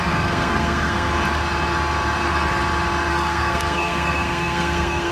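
Chair swing ride starting up as its seats rise and swing out: a steady mechanical hum with several held tones sets in just after the start, over a low rumble. A single thump near the end.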